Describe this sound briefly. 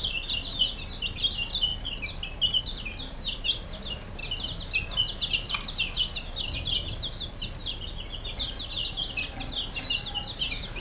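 A flock of young chicks peeping continuously: many short, high-pitched, falling cheeps overlapping one another.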